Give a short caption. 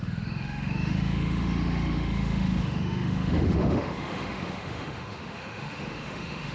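Motor vehicle engines passing along a street.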